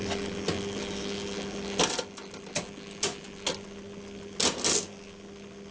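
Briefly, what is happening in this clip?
Electric motor of a Meccano model running with a steady hum, with sharp clicks and knocks from the Meccano gearing and linkage scattered through.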